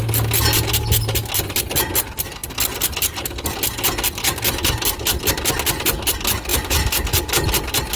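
Hand ratchet clicking rapidly and evenly, about six clicks a second, as it backs out the half-inch idler pulley bolt.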